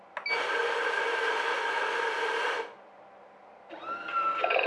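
Espresso machine's pump switching on with a click and running steadily for about two and a half seconds, then stopping; about a second later it starts again, rising and wavering, as the shot begins to brew.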